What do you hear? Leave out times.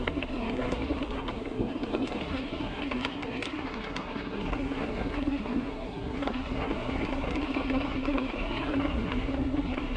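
Mountain bike being ridden along a rough trail: steady rolling noise from the tyres, with a constant hum and rattle throughout.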